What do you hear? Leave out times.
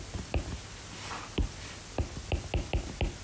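Stylus tip tapping on a tablet's glass screen while handwriting: a quick, irregular run of light sharp taps.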